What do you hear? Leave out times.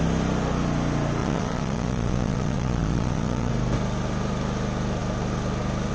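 Westinghouse inverter generator engine running under the load of a rooftop air conditioner started through a SoftStartRV soft start.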